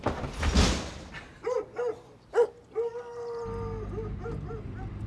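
A dog whimpering and yelping: a few short high whines, then one longer drawn-out whine, then several quick yips. About halfway through, a car's engine starts a steady low rumble, heard from inside the cabin.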